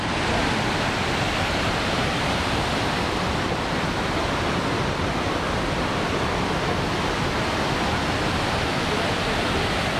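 Steady rushing roar of the Niagara River's upper rapids, white water churning over rocks; it fades in at the very start and then holds even.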